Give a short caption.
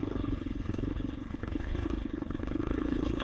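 Honda XR650R's single-cylinder four-stroke engine running steadily at trail speed.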